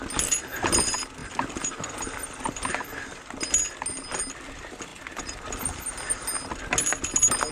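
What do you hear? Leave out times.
Mountain bike rolling down a rough dirt singletrack over roots and rocks: irregular knocking and rattling from the tyres and frame, with light metallic clinks on the bigger bumps.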